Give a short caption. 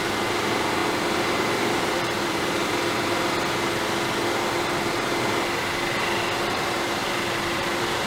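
Lathe running a soft cloth buffing mop against a wooden platter, a steady whir with a constant hum, mixed with the fan of a powered face-shield respirator. The noise swells slightly at times as the wood is pressed to the mop.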